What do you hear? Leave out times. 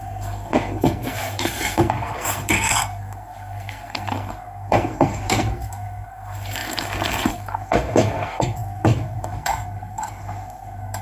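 Kashmiri chai tea liquor poured from a jug through a steel mesh strainer into a steel pot.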